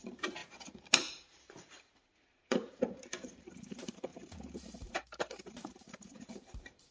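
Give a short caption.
Small screws being turned out of a motorcycle's plastic dash panel with a hand screwdriver: light scratchy clicks and scrapes of the metal tool on the screws and plastic.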